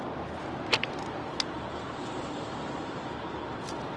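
Steady road and engine noise inside the cabin of a car cruising on a highway, with three short clicks: about a second in, shortly after, and near the end.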